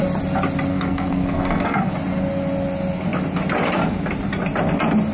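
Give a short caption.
Sany crawler excavator's diesel engine running steadily as it digs, with the bucket scraping and knocking into dry soil: four loud knocks spread through, among smaller scrapes.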